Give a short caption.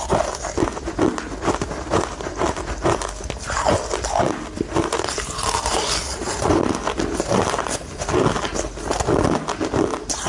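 Crushed ice crunched and chewed close to a lapel microphone, a rapid, irregular run of sharp cracks, with a metal spoon scraping through ice in a plastic container.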